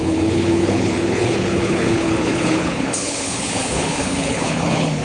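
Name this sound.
truck engine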